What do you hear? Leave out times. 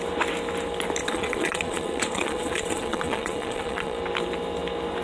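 Close-miked chewing of sticky, chewy daifuku mochi.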